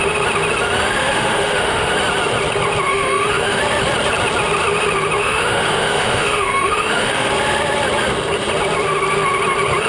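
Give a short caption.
Radio-controlled truck's motor and gears whining as it drives.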